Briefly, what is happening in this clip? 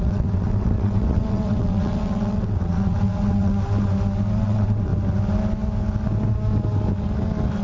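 Camera drone's motors and propellers heard from its onboard camera.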